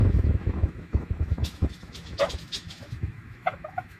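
A red-lored Amazon parrot chewing a piece of burrito with its beak: scattered small crunching clicks, with a low rumble in the first second.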